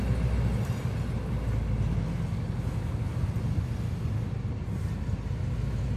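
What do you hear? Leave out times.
Diesel switcher locomotive running as it pulls a string of covered hopper cars past, a steady low engine drone over rolling wheel noise.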